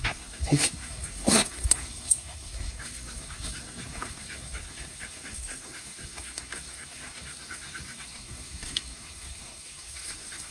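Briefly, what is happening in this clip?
Dog panting rapidly.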